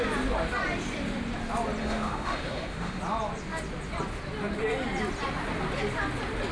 Jinzhou St., Zhongshan Dist. - In the Street
Walking through the streets, Traffic Sound, Motorcycle sound, Various shops voices, Binaural recordings, Zoom H4n + Soundman OKM II